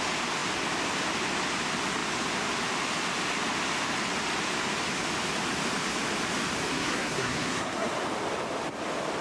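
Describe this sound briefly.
Water rushing through the gates of a river dam and churning over the concrete baffle blocks below.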